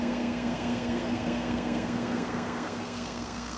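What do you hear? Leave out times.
Mid-1980s Emerson Quiet Kool 7000 BTU window air conditioner running.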